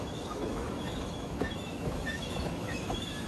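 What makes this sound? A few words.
model train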